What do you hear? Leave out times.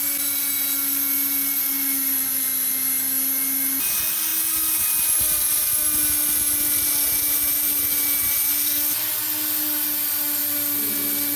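Small electric power tool running with a steady whine and hiss, in several spliced clips.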